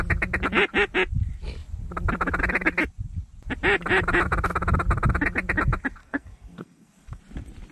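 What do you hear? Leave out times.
Mallard-style quacking: long drawn-out runs of quacks.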